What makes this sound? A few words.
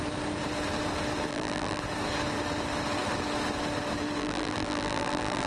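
model airplane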